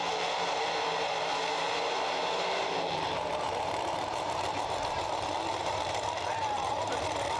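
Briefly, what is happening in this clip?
Drag race car engines idling loudly and steadily as the cars roll toward the starting line; the tone shifts a few times.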